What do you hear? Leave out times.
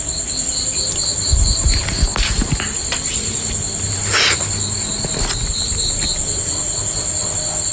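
Steady high-pitched insect trilling, a fast pulsing chirp that goes on without a break.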